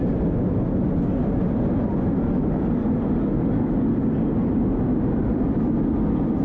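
1930s vintage subway train running between stations: the steady, loud noise of wheels on the rails and traction motors, heard from inside the car.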